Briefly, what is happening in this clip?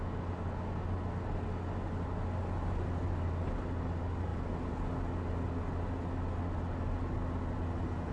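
Opel Speedster Turbo's mid-mounted turbocharged 2.0-litre four-cylinder running on the move, heard close up from just behind the seats of the open car over wind and tyre noise.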